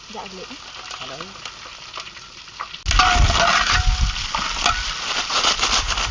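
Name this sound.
frying oil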